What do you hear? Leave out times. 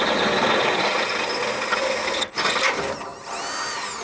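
Cordless drill with a 3/8-inch bit boring through a powder-coated metal skid plate: a steady grinding that grows louder as the bit cuts.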